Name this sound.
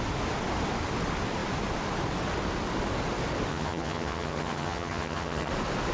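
stream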